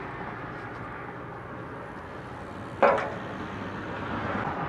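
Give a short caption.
Steady rushing wind and road noise from riding a bicycle downhill.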